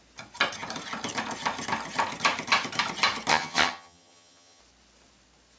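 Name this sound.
paint can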